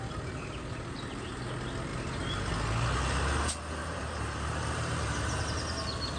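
Diesel engine of a large Fendt tractor running as it drives, a steady low hum that builds to its loudest about three and a half seconds in, then drops suddenly with a click. Birds chirp faintly near the end.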